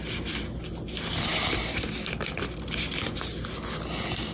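Soft crinkling and rustling of a torn baseball-card pack wrapper as the cards are slid out of it, with a few faint ticks of card edges.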